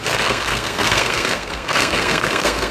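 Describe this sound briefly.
Plastic wrapping on a mattress crinkling and crackling as it is pulled open by hand, with several sharp snaps along the way.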